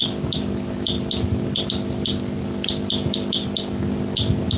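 Light, irregular clicks as digits are handwritten onto a computer screen with an input device, about fifteen of them in a few seconds, over a faint steady hum.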